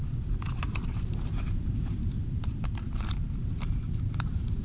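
Wood campfire crackling, with scattered sharp pops and snaps at irregular intervals over a steady low background rumble.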